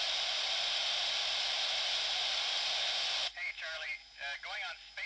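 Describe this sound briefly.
Amateur FM radio receiver giving loud, even static between downlink transmissions from the International Space Station.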